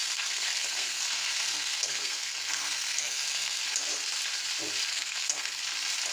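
Chopped okra sizzling steadily in hot oil in an iron kadhai while being stirred with a steel spoon.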